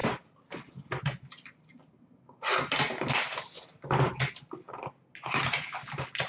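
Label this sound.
card wrappers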